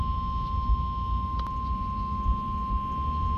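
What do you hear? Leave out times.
Midland NOAA weather radio sounding its warning alert tone.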